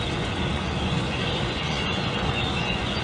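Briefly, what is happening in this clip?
A large flock of birds calling and chirping together in a dense, continuous chatter over a low steady rumble.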